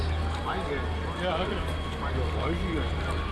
Altstadt, Bremen, Deutschland - bremen, domsheide, tram station
At the tram and busstation Domsheide. The sound of a tram passing by and the conversation of local street people that gather at the street corner.
soundmap d - social ambiences and topographic field recordings